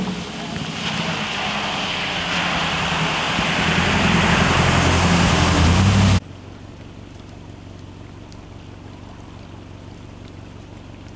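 A Chevrolet pickup truck's engine running as it drives into deep floodwater, followed by the rush of water thrown up by the tyres and body. The rush builds steadily louder over several seconds and cuts off abruptly about six and a half seconds in. After that comes a much softer, steady noise of rain and running floodwater.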